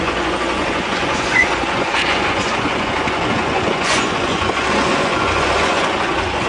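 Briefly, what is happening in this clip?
Truck running, with a steady engine and road rumble and no clear rhythm.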